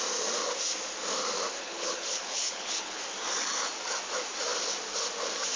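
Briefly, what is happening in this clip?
Felt-tip marker scratching across paper in short, irregular strokes as a drawing is sketched.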